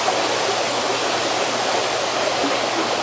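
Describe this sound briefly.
A creek's flowing water, a steady, even rush with no breaks.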